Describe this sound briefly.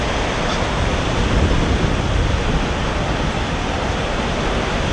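Rushing water of a large waterfall pouring over a wide crest: a steady, fairly loud rushing noise, heavy in the low end.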